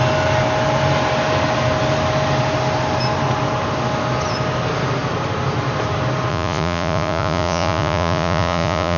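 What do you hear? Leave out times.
Steady drone of the steamboat's deck machinery running, a constant whine over a low hum, like ventilation fans.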